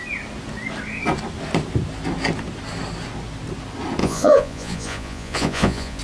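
Kuvasz puppies whimpering with short thin squeals, their paws and claws clicking and scraping on the wooden whelping-box edge, and one loud, sharp yelp about four seconds in.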